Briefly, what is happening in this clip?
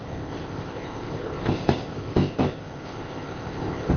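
New York City subway train running through the station.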